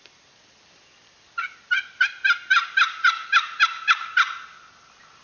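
Turkey calls: a run of about eleven loud, evenly spaced notes, roughly three a second, lasting about three seconds.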